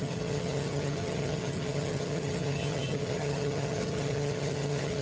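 A machine running steadily: a constant droning hum over a dense rushing noise.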